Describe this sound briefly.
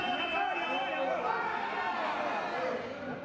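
Several people talking and calling out at once in a large, echoing hall: overlapping voices with no single clear speaker.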